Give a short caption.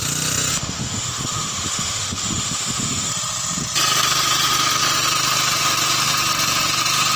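Walk-behind power cultivator's engine running steadily under load as its rotary tines work the soil between crop rows.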